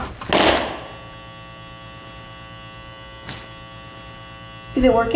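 Two thuds, about half a second apart, the second louder and ringing briefly. They are followed by a faint, steady electrical mains hum made of many tones.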